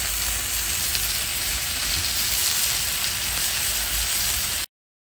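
Cod fillets frying in olive oil on a Blackstone flat-top griddle, a steady sizzle that cuts off suddenly about four and a half seconds in.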